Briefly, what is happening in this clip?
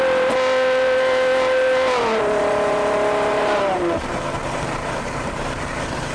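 Ferrari GTC4Lusso's V12 running through a Capristo aftermarket exhaust, heard from outside the moving car.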